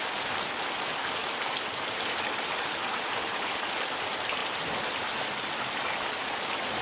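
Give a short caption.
Heavy rain pouring steadily in a dense, even hiss, with a few brief low rumbles rising through it.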